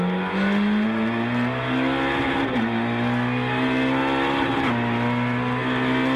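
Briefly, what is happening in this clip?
Renault Clio 3 rally car's four-cylinder engine heard from inside the cabin, pulling hard through the gears with a sharp drop in revs at each upshift.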